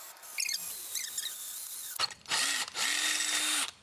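Cordless drill boring a hole through the side of a metal scooter deck: a short burst of the motor a little past two seconds in, then a steadier run of about a second near the end, its whine rising and then holding until it stops. This run finishes the first hole.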